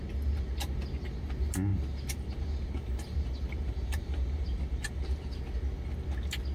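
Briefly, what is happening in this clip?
Steady low rumble of an idling truck engine heard from inside the cab, under close-up chewing with many small sharp mouth clicks.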